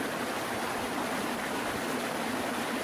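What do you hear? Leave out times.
Rocky stream running and splashing over a small cascade, a steady rush of water.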